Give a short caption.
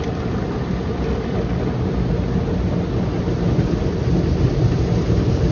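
Automatic car wash heard from inside the car: a steady rumble of the wash machinery with water spray and cloth brushes washing over the windshield and body.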